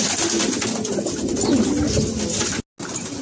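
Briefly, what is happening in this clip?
Domestic pigeons cooing, several low rolling coos overlapping with one another.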